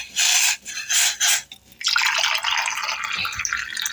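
Hot water poured in a thin stream into a stainless steel mug holding a tea bag, a steady splashing that starts about two seconds in. Before it, a few short scraping sounds.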